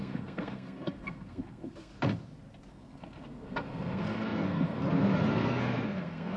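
A car door shuts with a sharp knock about two seconds in, then the big American car's engine starts and runs, its pitch rising and falling as it is revved.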